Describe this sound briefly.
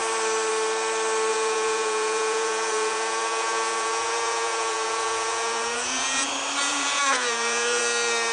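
Black & Decker plunge router running, its motor whine sagging in pitch a few times as the bit cuts into the wood.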